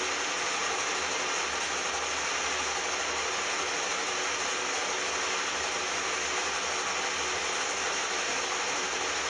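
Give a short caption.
Metal lathe running with a knurling tool's wheel rolling against a spinning cast aluminium workpiece during a knurling pass; a steady, unbroken mechanical noise with a low hum under it.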